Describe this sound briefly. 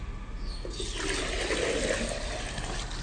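Juice poured back and forth between two plastic jugs to mix it.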